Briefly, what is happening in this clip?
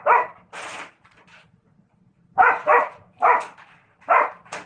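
Dog barking repeatedly in short sharp barks, in clusters with short pauses between.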